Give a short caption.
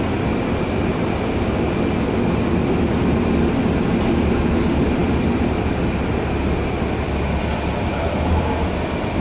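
Interior noise of a NABI 40-SFW transit bus under way, heard from the rear seats: its Cummins ISL9 diesel engine running under a steady low rumble of road and tyre noise, with a faint steady high whine.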